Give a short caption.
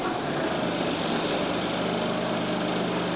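Inside a Karosa B941E articulated diesel city bus under way: engine and drivetrain hum with road noise in the cabin.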